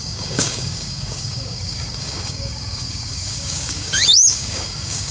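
Baby macaque giving a short squeal that rises sharply in pitch, about three and a half seconds in, with another starting right at the end. A steady high-pitched background whine runs underneath.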